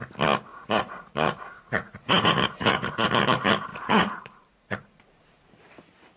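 A person voicing toy pig puppets with animal-like vocal noises instead of words: a quick string of short calls, busiest just past halfway, that stops about two-thirds of the way through.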